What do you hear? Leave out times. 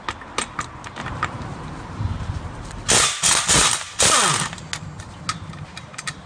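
Cordless impact wrench undoing a propeller-shaft flange bolt at the rear differential.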